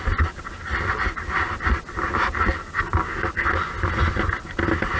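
Mountain bike coasting along a dirt singletrack: the rear hub's freewheel buzzes in a fast run of clicks, mixed with irregular knocks and thumps from the bike rolling over the rough trail.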